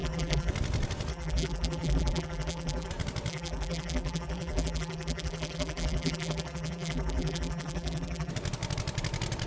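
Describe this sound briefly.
Engine of a wooden river motorboat running steadily while the boat is under way.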